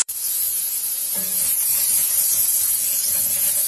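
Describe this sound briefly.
Fish frying in hot oil in a wok: a steady sizzle while the pieces are turned with tongs.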